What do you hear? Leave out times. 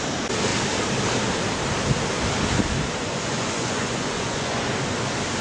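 Steady rushing hiss of surf breaking and washing along the shore, changing abruptly in level and texture at a few points.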